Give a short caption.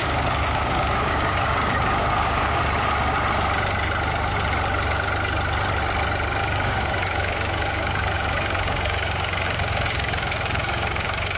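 Caterpillar diesel crawler tractor's engine running steadily as it pushes dirt with its front blade.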